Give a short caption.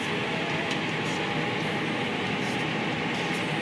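Combine harvester running steadily under load while harvesting corn, a continuous mechanical drone heard from inside the cab.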